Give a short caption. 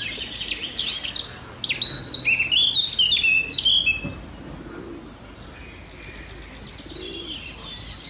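Songbird singing.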